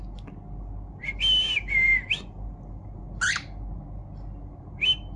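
Lutino cockatiel whistling: about half a second in, a clear two-note phrase, a held higher note stepping down to a lower one, followed later by two short rising chirps.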